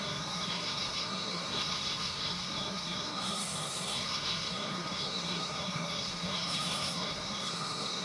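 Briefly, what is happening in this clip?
Night insects chirping in a regular, repeating pattern over a steady low hum.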